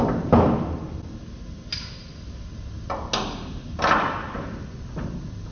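Metal suspension parts and tools knocking and clanking as leaf-spring eye-bolt hardware is fitted: about seven sharp, irregular knocks. One knock, about 2 s in, has a short bright metallic ring.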